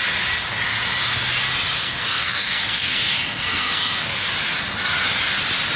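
Steam locomotive working toward the listener, its exhaust beats heard as hissing chuffs that swell and fade about once a second.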